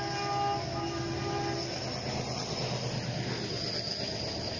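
Diesel locomotive's horn sounding, several tones at once, cutting off about two seconds in, over the steady rumble and rail noise of a moving train.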